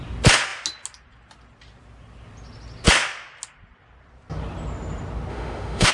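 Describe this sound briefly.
Ruger 10/22 semi-automatic rifle firing Remington Thunderbolt .22 LR rounds.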